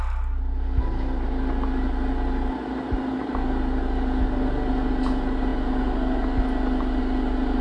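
Steady engine-like hum of idling vehicles, a low drone with a steady tone above it. The drone dips briefly about two and a half seconds in, and a few soft clicks sound over it.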